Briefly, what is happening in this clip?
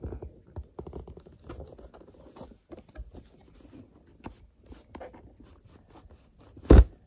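Cardboard toy box being handled and turned over.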